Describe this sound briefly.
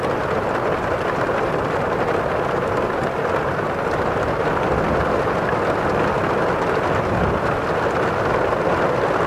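Waterfall cascading over rocks into a pool.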